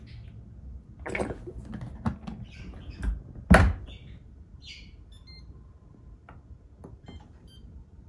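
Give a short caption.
Scattered light clicks and knocks.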